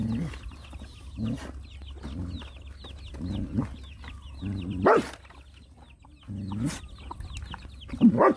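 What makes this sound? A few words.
chicken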